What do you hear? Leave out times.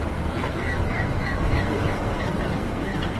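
Sea waves washing in a steady hiss.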